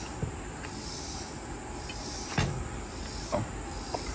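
Bottles being handled on a wooden cutting board: one sharp knock about two and a half seconds in, as a bottle is set down, and a few lighter taps. Behind them runs a faint, steady, high chirring of insects.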